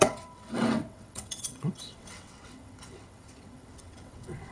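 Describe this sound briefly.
Hands working on a wooden workbench.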